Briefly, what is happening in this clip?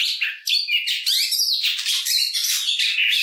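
Oriental magpie-robin singing: quick, varied whistled and chattering phrases.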